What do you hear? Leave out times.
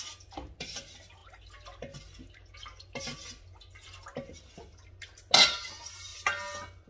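Spoon stirring rice-flour batter in a bowl, scraping and clinking irregularly against the sides.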